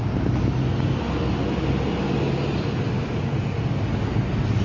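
Road traffic: a diesel dump truck and cars passing, a steady low engine rumble.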